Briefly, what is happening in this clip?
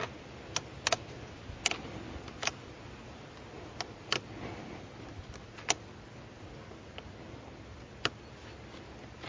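About ten sharp, irregular clicks and taps of pliers and hose clips being worked on a diesel fuel filter's hose connections, with the engine off.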